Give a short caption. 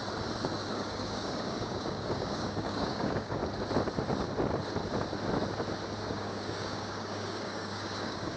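A 70-horsepower outboard motor running a small boat at speed, with wind buffeting the microphone and water rushing and splashing in the wake.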